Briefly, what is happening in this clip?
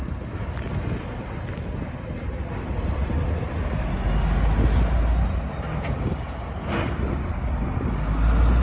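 Diesel semi trucks and road traffic passing.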